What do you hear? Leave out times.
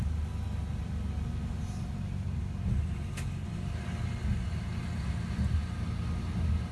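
Steady low rumble of road and engine noise heard inside a coach cruising along a motorway.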